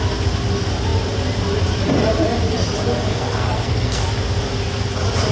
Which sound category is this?
Soundscapes > Indoors